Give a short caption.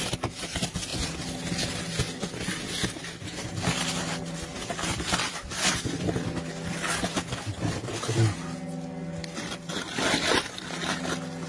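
Plastic wrapping and cardboard rustling, crinkling and scraping as a taped package is cut and unwrapped by hand, in irregular bursts, over a low steady hum.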